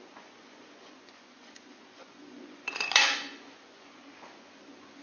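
One sharp metallic clink with a short ring about three seconds in, amid faint handling noises: an ARP head bolt and its washer being set into the aluminium cylinder head.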